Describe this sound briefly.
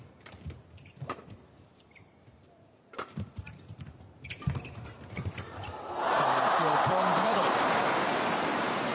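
Badminton rally.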